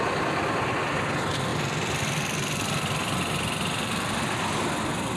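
Semi-truck diesel engine idling steadily, heard close up.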